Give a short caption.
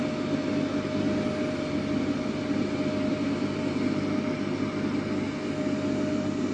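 Steady hum of aquarium pump equipment running, with a constant mid-pitched tone over an even background noise.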